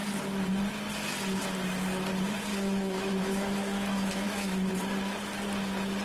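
Electric poker vibrator running in wet concrete, a steady buzzing hum whose pitch wavers slightly as it works the slab.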